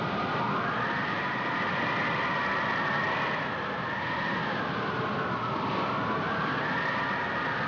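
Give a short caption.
A wailing, siren-like tone that rises and falls slowly several times, over a steady low rumble.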